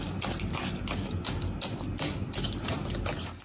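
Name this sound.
fork on plate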